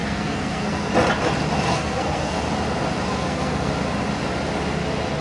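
Heavy construction machinery engine running steadily, with a brief louder noise about a second in; the sound cuts out suddenly near the end.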